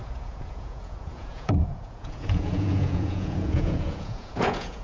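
Heavy cedar cants being shifted with a pickaroon: one sharp wooden knock about one and a half seconds in, then the rough scraping rumble of a cant dragged across the timbers below it, and a softer knock near the end.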